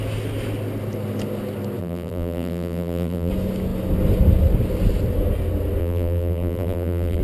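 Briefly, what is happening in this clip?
Wind buffeting the camera's microphone as a paraglider wing is pulled up and held overhead.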